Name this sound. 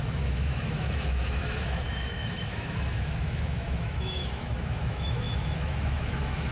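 road traffic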